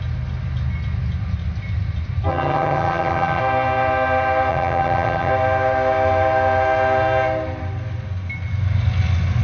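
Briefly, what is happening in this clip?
CSX diesel freight locomotive's horn sounding for a grade crossing.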